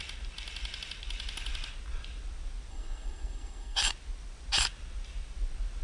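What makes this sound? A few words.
airsoft gun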